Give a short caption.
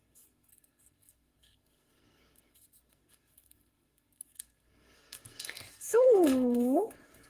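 Small scissors snipping thin craft paper in faint, scattered short cuts.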